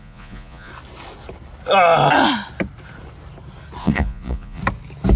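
A strained groan of effort, then a run of sharp clicks and knocks as the Ford Bronco soft top's front roof latch is pushed and worked by hand, over a low steady hum.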